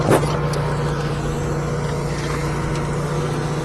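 Steady hum of an idling engine or motor running nearby, with one short sharp knock about a third of a second in.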